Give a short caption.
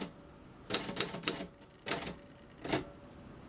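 1949 Remington portable manual typewriter being typed on in quick bursts of key strikes with short pauses between.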